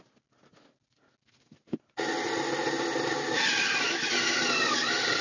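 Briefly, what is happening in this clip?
A few faint knocks in near silence.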